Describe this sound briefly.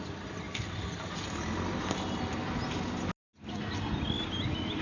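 Steady outdoor background noise with scattered clicks and a few faint bird chirps.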